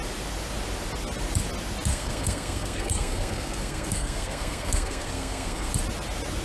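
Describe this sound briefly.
Computer mouse buttons clicking.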